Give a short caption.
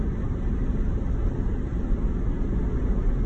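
Steady low rumble of road and engine noise heard inside a car's cabin while driving.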